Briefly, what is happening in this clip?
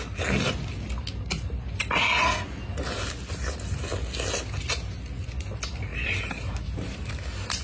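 A man biting and chewing raw pineapple with the rind on: crisp crunches, tearing and wet chewing of the tough fibrous skin. A few short loud vocal noises break in.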